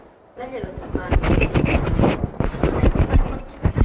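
Indistinct talking mixed with a quick run of sharp knocks and clattering, starting about half a second in.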